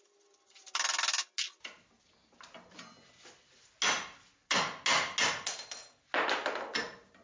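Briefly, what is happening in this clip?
Heavy rusty cast-iron parts of an old post vise knocking and clanking against each other and a wooden workbench as the vise is taken apart, in irregular clusters of sharp metallic knocks.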